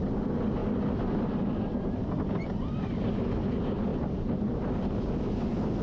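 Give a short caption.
Steady wind rushing over the microphone with the rumble of an Intamin launched steel coaster's train running along its track at speed.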